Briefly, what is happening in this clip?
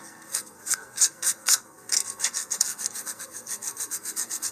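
Sheet of 150-grit sandpaper rubbed by hand along the edge of a paper-covered balsa fin hardened with super glue, rounding it off.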